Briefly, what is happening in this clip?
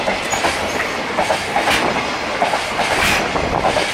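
A long freight train of container wagons rolling past at speed: a continuous rumble with irregular clickety-clack and knocks from the wheels over rail joints.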